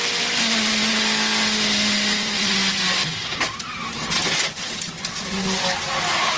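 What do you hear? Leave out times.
Onboard an Oreca 07 LMP2 car, its Gibson V8 running at speed under a dense hiss.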